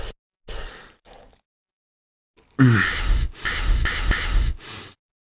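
A man with a mouthful of bread roll breathes out hard twice, then about two and a half seconds in lets out a long sigh, its pitch dropping at the start, with mouth-full noise.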